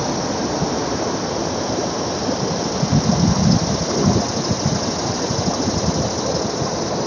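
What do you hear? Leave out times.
Steady outdoor background noise.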